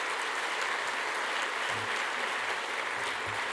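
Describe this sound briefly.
Audience applauding steadily.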